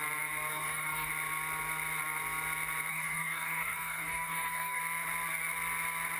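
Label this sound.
moped engine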